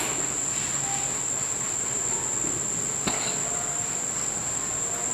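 Marker writing on a whiteboard, faint short squeaks of the felt tip, over a steady high-pitched tone. A single sharp click a little past two and a half seconds in.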